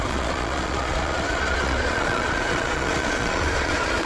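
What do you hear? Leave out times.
Brushed electric motor and gear drive of a 1/10-scale RC crawler whining steadily as it drives, the pitch wavering slightly with the throttle.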